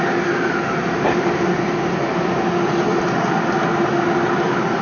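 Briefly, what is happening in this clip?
Tobu 50090-series electric train pulling out and gathering speed, heard from inside the passenger car: a steady running noise and hum.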